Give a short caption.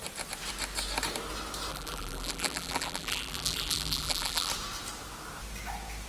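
Light clicks and rubbing as a gloved hand and rag wipe the splined end of a BMW E39 rear drive axle and hub, with a steady low hum behind.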